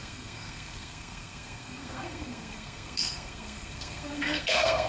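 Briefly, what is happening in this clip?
A carrom shot on a wooden carrom board.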